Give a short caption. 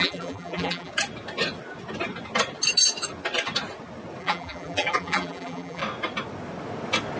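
Light clicks and metal taps from a wrench tightening a pipe clamp.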